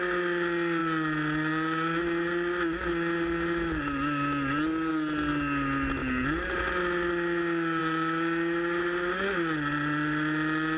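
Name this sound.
motorcycle engine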